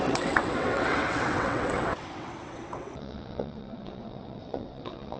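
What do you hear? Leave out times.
Table tennis rally: quick sharp clicks of the ball striking the bats and bouncing on the table, one bat faced with the Sueke Phantom II Attack commercial rubber being tested.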